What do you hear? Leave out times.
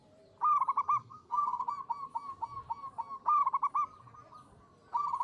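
Zebra doves (perkutut) cooing, several birds answering one another.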